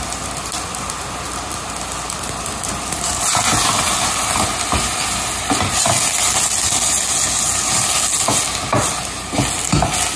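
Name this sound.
frying meat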